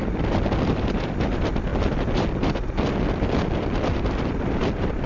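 Steady wind buffeting on a riding motorcycle's microphone, a dense rushing noise at road speed. The mic has lost its foam windscreen.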